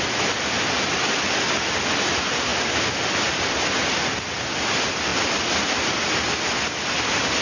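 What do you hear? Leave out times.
Wahkeena Falls, a waterfall, pouring down rock in a loud, steady rush of falling and splashing water, heard close up.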